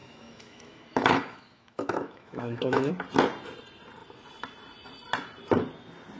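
Clicks and knocks of fishing tackle being handled on a tabletop: a spool of line, a nail clipper and loose metal hooks. A short voice-like sound comes in about two and a half seconds in.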